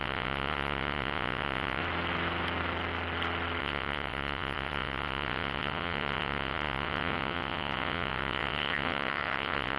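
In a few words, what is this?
airplane engine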